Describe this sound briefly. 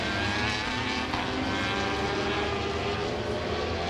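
Several superbike racing motorcycles' engines running at high revs, their pitch climbing steadily as they accelerate.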